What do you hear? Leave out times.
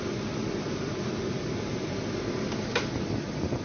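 Steady low drone of a car, with a few light clicks of plastic dashboard trim as a cord is pushed into the gap at its edge.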